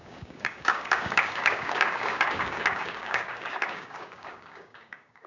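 Audience applauding at the end of a lecture, the clapping swelling up about half a second in and dying away near the end.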